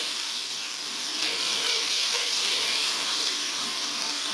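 Bullfrog pieces sizzling in hot oil in a wok while being stir-fried with a metal ladle: a steady hiss that grows a little louder about one and a half seconds in.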